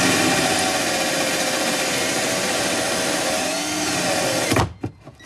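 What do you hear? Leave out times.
Power drill boring holes through the fiberglass hull of a bass boat. First come a few short trigger bursts.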